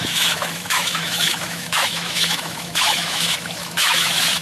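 Muddy water and sludge splashing and sloshing in a large metal basin as a worker swirls and scrubs it by hand, washing brass scrap residue. The splashes come in five surges, about one a second.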